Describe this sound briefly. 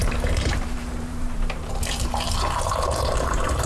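Just-boiled water pouring from a kettle into mugs holding tea bags, a steady splashing pour that moves from mug to mug.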